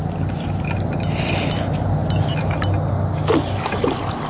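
Spinning reel being cranked to bring in a hooked carp: a low steady whir from the reel's gears with faint scattered ticks.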